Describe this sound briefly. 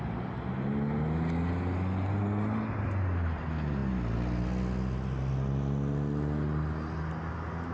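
Road traffic.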